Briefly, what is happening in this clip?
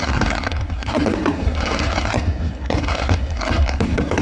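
Fireworks display: aerial shells bursting in a rapid, irregular run of sharp bangs, with crackling and hissing between the reports.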